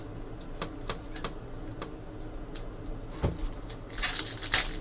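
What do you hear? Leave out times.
A stack of Bowman Chrome baseball cards slid and flipped one at a time in the hands: scattered sharp clicks.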